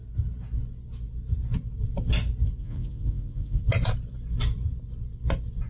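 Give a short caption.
A metal spoon clinking and scraping against a glass mixing bowl and metal loaf pan as thick banana bread batter is scraped out.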